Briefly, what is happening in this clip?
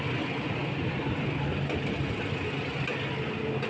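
Busy street ambience.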